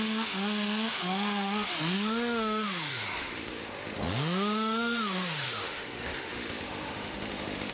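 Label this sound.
chainsaw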